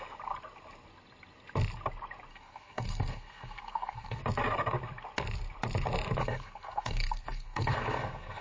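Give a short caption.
Plastic sit-in kayak being paddled with a double-bladed paddle: splashing strokes and water dripping off the blades.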